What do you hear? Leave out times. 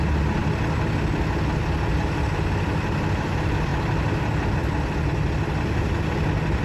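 City transit bus engine idling steadily in traffic.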